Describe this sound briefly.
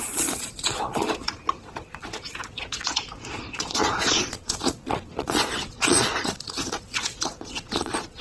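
Close-miked biting and chewing of a saucy Korean short rib.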